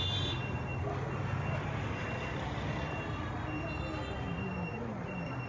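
Town street traffic: motorcycle engines and other small vehicles running and passing, with people's voices in the background. The engine sound is strongest at the start and slowly fades.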